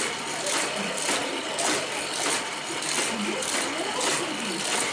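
Motorized toy car race track with four loops running steadily, whirring, with a regular whoosh-click nearly twice a second as the boosters send cars around the loops. A small child's voice babbles faintly in the middle.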